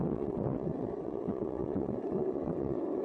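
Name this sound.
engine sound module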